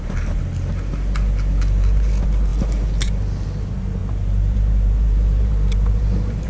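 A steady low rumble of an engine running, with scattered light clicks and scrapes of a fillet knife working through a pompano on a plastic cleaning table.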